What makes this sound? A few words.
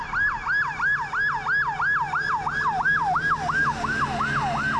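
siren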